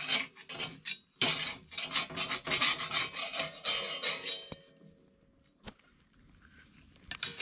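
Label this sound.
scraping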